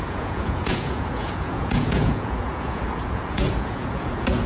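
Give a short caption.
Boxing gloves punching focus mitts.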